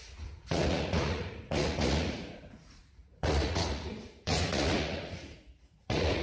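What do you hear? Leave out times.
Boxing-gloved punches smacking against focus mitts over and over in quick combinations, each sharp smack trailing off in the echo of a large hall.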